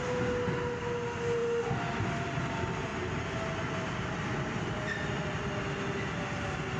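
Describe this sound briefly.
R188 subway train running through a tunnel: a steady rumble and hiss of wheels on rail.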